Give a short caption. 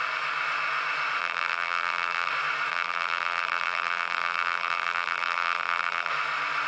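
Battery-powered electric oil transfer pump running steadily, sucking the engine oil up a tube fed down the dipstick tube.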